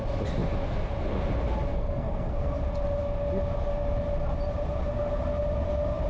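Passenger train running along the line, heard from inside the carriage: a steady rumble of wheels and running gear with a constant tone running through it.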